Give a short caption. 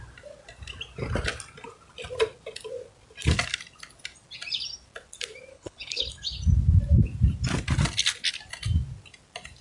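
European goldfinches landing and feeding at a pile of sunflower seeds.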